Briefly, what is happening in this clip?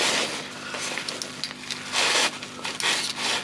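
Socket ratchet clicking in short runs with pauses as a Jubilee hose clip is tightened on a radiator hose.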